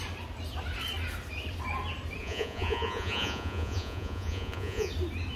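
Many small caged birds chirping at once: a dense chatter of short, overlapping, mostly falling chirps, with a steady low hum underneath.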